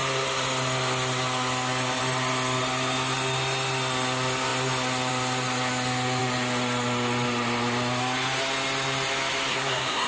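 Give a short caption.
Simson Star moped's 50cc two-stroke single-cylinder engine held at high revs for a burnout, spinning the rear tyre.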